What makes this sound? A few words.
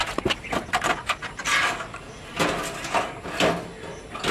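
handling noise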